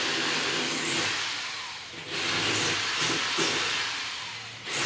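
Cordless drill boring into a wall. It runs in a long stretch, stops briefly about two seconds in, runs again and tails off, then starts once more near the end.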